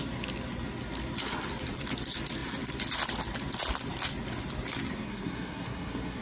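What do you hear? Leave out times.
A Magic.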